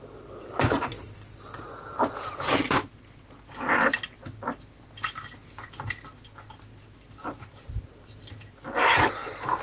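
Plastic parts of a model dozer chassis handled and pushed together by hand: faint scattered clicks, rubs and scrapes, with a sharp click about a second in and a louder clatter near the end.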